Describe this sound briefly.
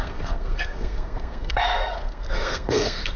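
A person slurping noodles from a bowl of spicy broth in repeated noisy pulls, with wet chewing in between.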